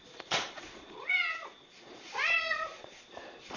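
Tortoiseshell cat meowing twice, each meow rising in pitch and then holding. A sharp click comes just before the first meow.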